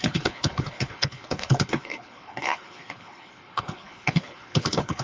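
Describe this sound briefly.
Typing on a computer keyboard: two quick runs of key clicks.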